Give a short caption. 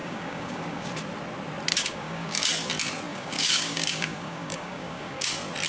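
Plastic toy disc-shooter gun being worked and fired.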